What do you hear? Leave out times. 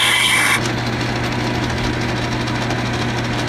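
Logan 10-inch lathe running with a steady hum while an internal thread is cut in a brass sleeve.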